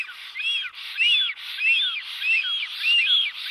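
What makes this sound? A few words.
black stork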